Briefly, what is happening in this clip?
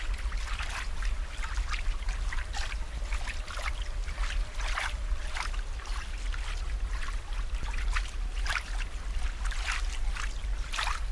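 Water trickling and bubbling, with many small, irregular drips and plops throughout, over a steady low hum.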